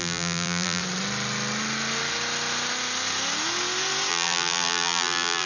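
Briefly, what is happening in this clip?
Competition pulling vehicle's engine running hard under load during a pull. Its pitch climbs steadily.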